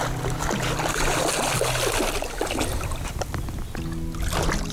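A small pike thrashing and splashing at the water's surface as it is reeled in alongside the float tube, with water sloshing. There is a sharp knock near the end.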